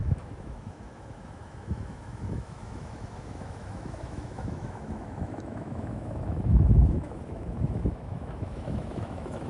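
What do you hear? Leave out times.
City street ambience with traffic going by, broken by gusts of wind buffeting the microphone.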